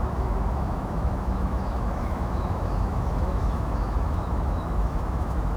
Friedhof Grunewald, Bornstedter Straße, Berlin, Germany - Grunewald cemetery - blackbird and watering can
Sunday midday atmosphere. Fine sunny weather. A blackbird sings and a man looking after the graves fills a plastic watering can. Trains pass.
15 June